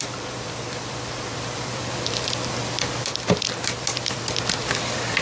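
Small LEGO plastic pieces clicking as they are handled and set down on a tabletop: a couple of light clicks near the start, then a run of quick, irregular clicks from about halfway through.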